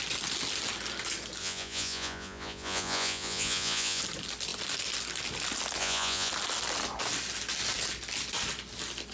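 Small plastic bags of diamond-painting drills crinkling as they are handled and gathered, in irregular rustles with a few sharper crackles, dying down about eight and a half seconds in.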